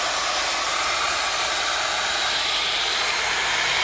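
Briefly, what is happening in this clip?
Electric drill press running with a steady, loud whir while drilling rivet holes in a truck brake lining.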